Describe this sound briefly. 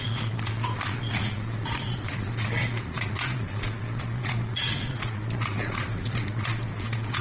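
Plastic Rubik's cube layers being twisted by hand: irregular clicks and snaps as the faces turn, with now and then a louder click.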